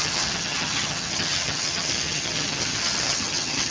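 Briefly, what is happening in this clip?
Loaded grain hopper wagons rolling past close by: a steady rumble of steel wheels on the rails.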